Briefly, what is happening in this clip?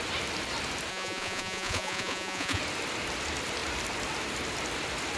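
Steady rain falling, not very heavy but continuous: an even, unbroken hiss.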